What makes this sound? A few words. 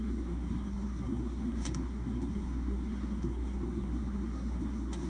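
aquarium filter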